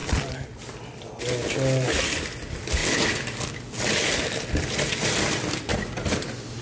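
Paper and plastic mailing envelopes rustling and crinkling in irregular bursts as hands dig through a shipping box, with a brief mumbled voice about one and a half seconds in.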